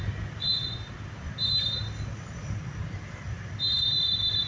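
A steady, high-pitched whistle-like tone that sounds in short stretches: three brief ones in the first half and a longer one near the end, over a low steady hum.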